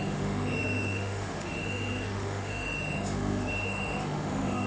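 Tram door warning beeper giving a single high beep about once a second, over the steady low hum of the stationary tram.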